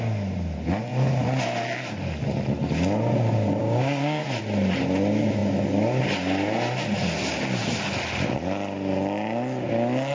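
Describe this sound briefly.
Rally car engines revving hard through snowy hairpins.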